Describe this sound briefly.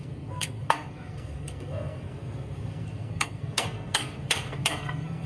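Claw hammer knocking on a metal rack frame: scattered sharp strikes.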